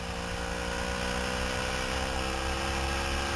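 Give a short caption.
Triumph Thruxton 900's air-cooled parallel twin, carbureted, through a D&D 2-into-1 exhaust, under way.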